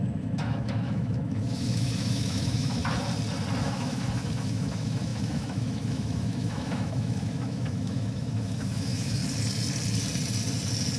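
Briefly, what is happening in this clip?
Smoker running with its lid open: a steady low rumble.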